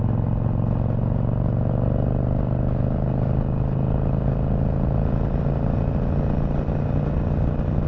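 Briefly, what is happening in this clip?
Motorcycle engine running at highway speed under a steady hiss of wind and road noise.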